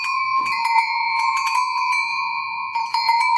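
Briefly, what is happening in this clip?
Metal goat bells shaken by hand, their clappers striking rapidly in a continuous jangling ring.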